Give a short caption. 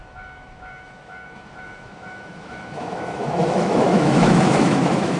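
Japanese level-crossing warning bell ringing in an even, repeating rhythm.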